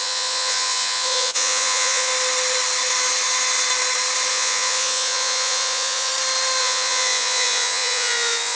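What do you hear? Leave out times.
Handheld high-speed rotary tool running with a steady whine while it grinds and brushes a bare die-cast metal model body.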